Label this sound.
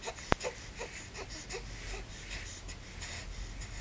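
baby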